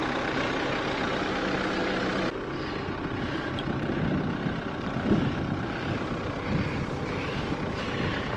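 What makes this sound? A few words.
car engine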